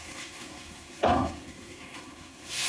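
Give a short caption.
A metal ladle stirring thin urad dal batter in an iron kadhai, over a faint steady sizzle.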